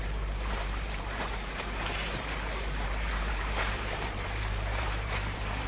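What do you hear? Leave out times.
Open tour boat's motor running steadily under way, with the wake water churning and rushing behind the stern.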